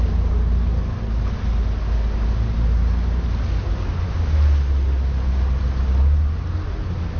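Vaporetto water bus underway: a steady deep engine drone with water washing past the hull and wind buffeting the microphone.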